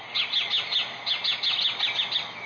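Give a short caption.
Eaglets chirping on a nest webcam, played through a laptop's speaker.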